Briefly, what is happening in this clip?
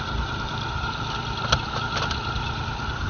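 A small fishing boat's engine running steadily under way, a low rumble with a steady whine above it and a few light knocks.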